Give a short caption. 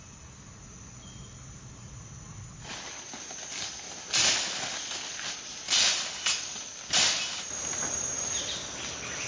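Rainforest insects droning in steady high-pitched tones.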